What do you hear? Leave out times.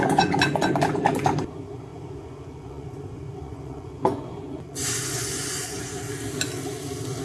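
Making a sweet Japanese rolled omelette (tamagoyaki): chopsticks clicking rapidly against a glass bowl.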